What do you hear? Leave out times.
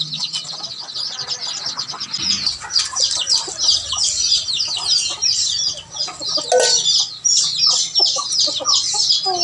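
Chickens clucking over a steady, fast, high-pitched chirping.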